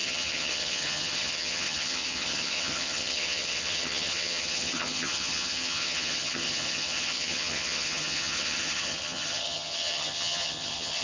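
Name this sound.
fishing reel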